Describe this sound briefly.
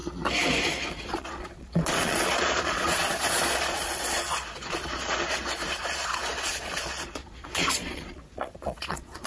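Close-miked chewing of a bite of bacon cheeseburger.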